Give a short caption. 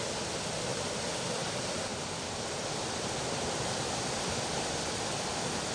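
A waterfall and mountain stream rushing steadily over boulders.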